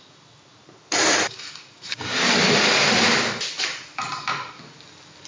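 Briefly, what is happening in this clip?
Hand-work sounds of a power drill being reassembled on a workbench.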